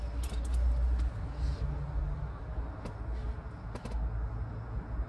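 Scattered light clicks and rustles of hands twisting and handling bus ignition wiring and connectors, over a steady low rumble.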